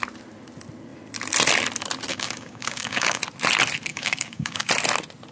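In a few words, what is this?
plastic bag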